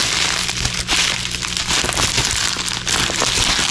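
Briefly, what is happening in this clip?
A packaging bag crinkling and crackling continuously as it is handled and opened, with many small irregular crackles.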